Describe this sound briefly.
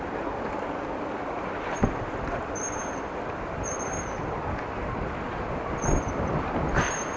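Street traffic noise heard from a slowly moving bicycle.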